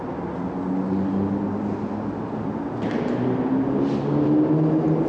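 Steady low rumble of a large, echoing arena, with indistinct murmuring voices mixed in.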